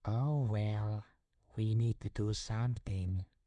Speech > Solo speech
oh well we need to do something
calm, human, male, man, voice